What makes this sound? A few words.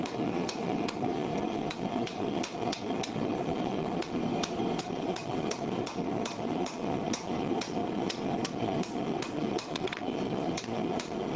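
hammer on anvil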